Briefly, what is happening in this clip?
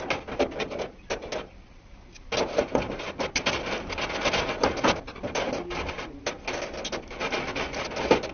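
Screwdriver turning and scraping in the screws of a steel almirah's door lock, with clicks and rattles of the metal lock being worked loose and handled, in several bouts broken by short pauses.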